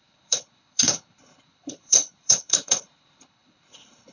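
Casino chips clacking against each other as they are counted out and stacked on the table. The sharp clicks come one by one at first, then several in quick succession about one and a half to two and a half seconds in.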